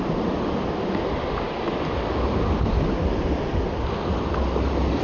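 Sea waves washing in with wind buffeting the microphone, the low rumble of the wind getting stronger about halfway through.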